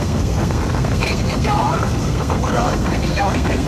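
Steady rush of wind and road noise in the open cockpit of a Mercedes-Benz SLK 350 AMG roadster driven with its roof down at highway speed, around 100 km/h, with a man's voice breaking in over it twice.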